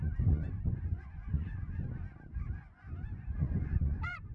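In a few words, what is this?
goose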